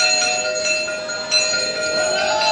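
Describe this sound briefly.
Temple bells ringing without a break during aarti, their strokes blending into one steady, ringing clang.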